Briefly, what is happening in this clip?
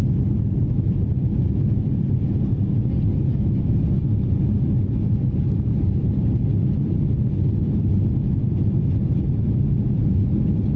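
Airliner cabin noise: a steady low hum with a faint steady tone while still over the runway.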